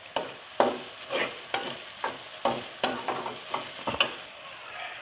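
Slotted metal spatula scraping and knocking against a metal pan, stirring sautéed onions and dried pomegranate seeds, in quick repeated strokes about two to three a second over a faint sizzle of frying.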